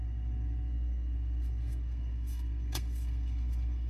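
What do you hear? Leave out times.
Steady low hum, with faint soft clicks and flicks of baseball trading cards being slid one behind another by hand.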